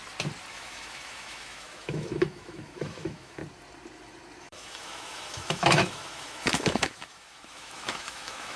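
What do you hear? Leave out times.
Sauce sizzling steadily in a frying pan as it reduces around stir-fried chili peppers, with sharp clicks and knocks of the spatula against the pan scattered through.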